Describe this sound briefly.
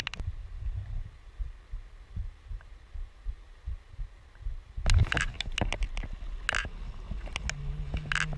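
Handling noise on a body-worn camera.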